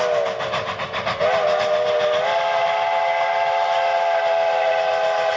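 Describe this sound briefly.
Steam locomotive chime whistle on the narrow-gauge Rio Grande Mikados, blown in three blasts with the last the longest, sounding for a grade crossing. After the whistle stops, the two Mikados' exhaust goes on steadily as they work hard up the grade.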